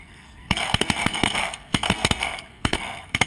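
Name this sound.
snow geese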